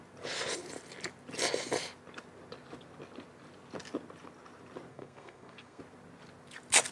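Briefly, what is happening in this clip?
A person chewing and crunching food close to the microphone, with many small wet clicks of chewing.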